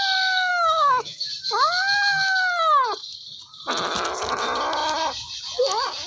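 Kitten's long, arching growl-wail while it guards its raw chicken: two drawn-out calls of about a second and a half each. Then a rougher, noisy growl about three and a half seconds in, and short broken cries near the end.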